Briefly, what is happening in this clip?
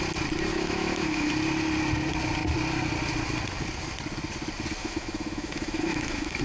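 Honda CRF450R's single-cylinder four-stroke engine running at a fairly steady, moderate speed, heard close up from the bike-mounted camera while riding a rough dirt trail.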